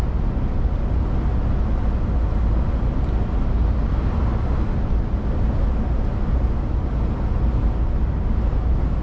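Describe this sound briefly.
DAF XF 480 truck's PACCAR MX-13 diesel cruising at highway speed: a steady low rumble with tyre and wind noise that does not rise or fall.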